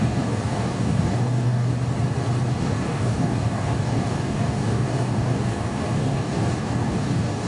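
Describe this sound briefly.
Steady in-flight drone inside a KC-10 Extender tanker's boom operator compartment: engine and airflow noise with a low hum.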